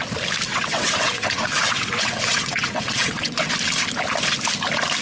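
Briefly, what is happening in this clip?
Hands splashing, scooping and flinging muddy water in a shallow puddle: a continuous run of quick splashes and splatters as the water is thrown out to strand the fish.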